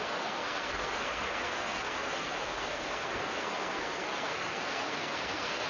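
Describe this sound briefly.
Surf on a sandy beach.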